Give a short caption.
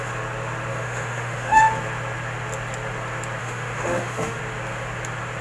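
Steady low electrical hum over a background hiss.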